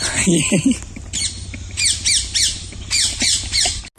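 A short laugh, then a bird calling in quick runs of high, sharply falling notes, several a second.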